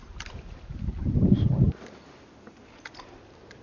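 A dull low rumble lasting about a second near the middle, handling noise on the camera microphone as it is swung round during a cast with a spinning rod, with a few faint sharp clicks before and after.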